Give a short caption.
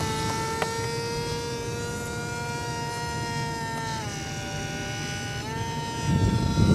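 The WLtoys F959S Sky King's small electric motor and rear-mounted propeller whine as the plane flies overhead. The pitch steps up and down several times with the throttle.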